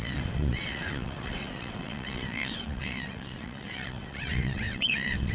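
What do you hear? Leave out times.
Wild birds calling in the background.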